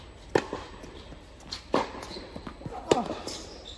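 Tennis ball struck by rackets and bouncing on an indoor hard court during a rally: three loud, sharp hits a little over a second apart with smaller knocks between, each ringing briefly in the large hall.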